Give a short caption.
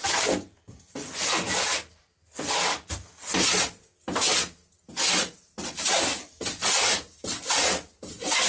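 Hand plane shaving the edge of a wooden garboard plank to a bevel: repeated strokes of the blade cutting wood, in quick runs broken by short pauses.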